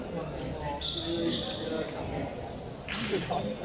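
Indistinct chatter of many voices echoing in a large indoor sports hall, with a short high-pitched tone about a second in.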